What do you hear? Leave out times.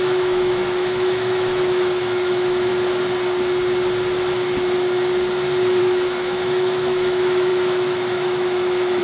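Vacuum cleaner switched on.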